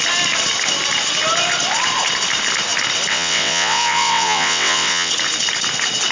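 Dancers' heeled shoes clicking and shuffling as many people walk across a wooden ballroom floor, over a crowd murmur, with a few drawn-out calls from the audience.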